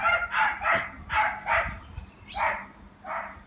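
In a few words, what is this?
dog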